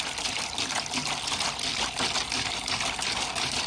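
Water pouring out of the neck of an upturned 19-litre plastic water bottle into a plastic basin. It glugs and splashes in a rapid, irregular stream as air gulps back into the bottle.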